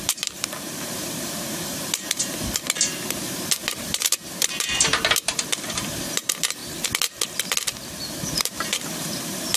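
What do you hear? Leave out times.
Popcorn kernels popping in a hot metal pan.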